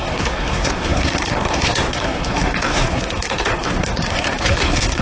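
Irregular plastic and metal clicks and knocks from the green latch and handle of a hot-swappable 770 W power supply in a Cisco APIC L3 rack server, worked again and again because the module will not come free.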